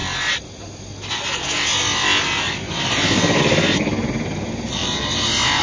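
Bench motor spinning an abrasive disc that grinds the edge of a clear plastic tail light lens, a harsh continuous rasping. It eases off briefly about half a second in as the plastic is lifted, then comes back under pressure.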